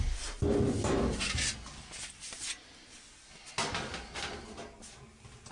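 Sheet-aluminium fuel tank and its formed end piece knocking and rattling together as the end is pushed in and test-fitted. Two loud knocks come about half a second in, followed by a short rattle, and softer knocks come near the middle.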